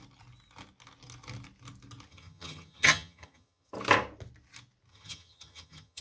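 Small metal tool clicking on the nut and plastic housing of a cordless mini chainsaw while its guide guard is undone and lifted off by hand: a run of light clicks and taps, with two louder clacks about two and a half and three and a half seconds in.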